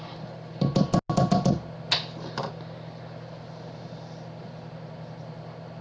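A quick cluster of knocks and clinks, about a second in, as a measuring cup and utensils are handled against a saucepan and countertop, one knock ringing briefly; then only a steady low hum.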